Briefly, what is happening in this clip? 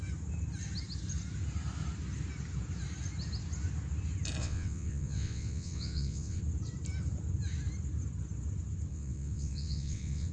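Outdoor ambience: a steady low rumble on the microphone.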